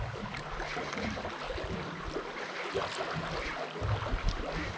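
Wind and choppy water lapping against a stationary boat's hull, with gusts buffeting the microphone now and then.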